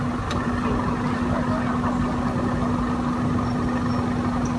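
An engine idling steadily, a low hum at one constant pitch.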